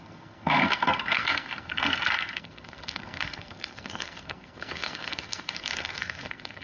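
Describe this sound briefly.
Close-up kitchen handling sounds.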